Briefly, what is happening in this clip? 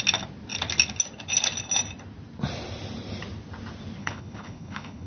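Small steel parts clinking and ringing as the camshaft bearing cap is seated and its nuts and washers are set on the studs by hand on a Ducati 749S cylinder head.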